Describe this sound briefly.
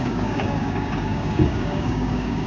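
JCB 3DX backhoe loader's diesel engine running steadily with a steady whine on top as the backhoe bucket digs into soil and stones.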